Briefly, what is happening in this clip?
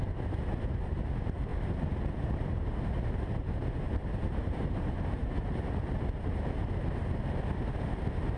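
Car engine accelerating.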